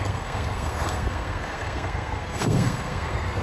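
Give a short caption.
Mack Granite garbage truck's diesel engine running as the truck moves slowly along the street.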